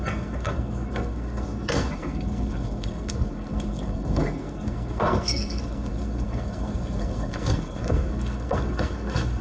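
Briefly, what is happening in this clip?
A spatula stirring beef in gravy in a nonstick wok as a cornstarch slurry thickens the sauce.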